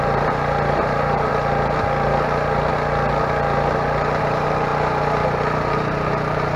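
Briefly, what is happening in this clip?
Small single-cylinder 5 hp Briggs & Stratton engine running at a steady speed, driving a homemade belt-drive starter rig for a diesel crane engine.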